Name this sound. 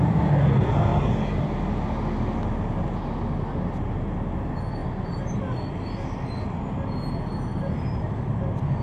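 road traffic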